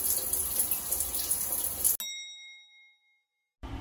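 Shower water spraying onto tiles, a steady hiss that cuts off suddenly about two seconds in. A single bright chime then rings out and fades over about a second, followed by a moment of silence and then quiet room tone.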